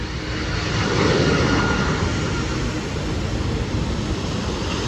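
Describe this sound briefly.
A jet airliner passing low overhead.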